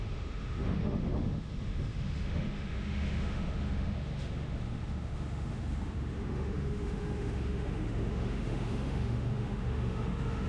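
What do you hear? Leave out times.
A small engine running steadily, its whine wavering slightly in pitch over a low rumble.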